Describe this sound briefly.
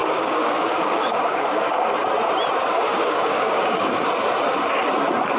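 Steady rushing of wind through the reeds and branches, with no pauses or gusts standing out.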